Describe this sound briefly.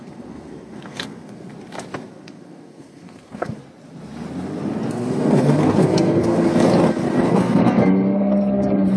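Inside the cabin of a 4x4 SUV driving over sand dunes.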